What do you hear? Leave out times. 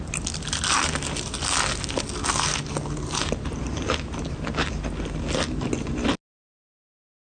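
Close-miked chewing and crunching of crispy battered onion rings, with several louder crunching bites between steady wet chewing clicks.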